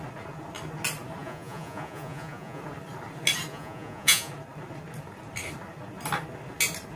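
Metal spoon and fork clinking and scraping on a ceramic plate while eating: about six sharp clinks, the loudest two about three and four seconds in, over a low steady hum.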